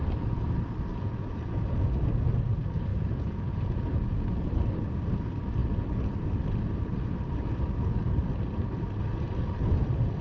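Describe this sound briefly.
Wind buffeting the microphone, with rolling road noise from a bicycle ride. A faint, thin steady whine sits over the low rumble.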